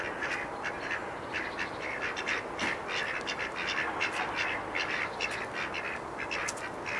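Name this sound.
duck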